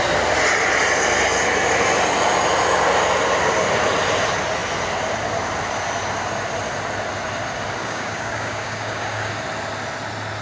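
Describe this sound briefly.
Loaded diesel trucks climbing a wet hill road one after another, among them a Mitsubishi Fuso and a Hino box truck, engines working under load.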